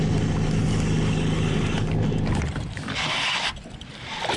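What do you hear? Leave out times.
Baitcasting reel being cranked steadily as a buzzbait is retrieved, a steady low whir.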